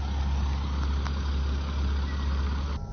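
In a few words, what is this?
van engine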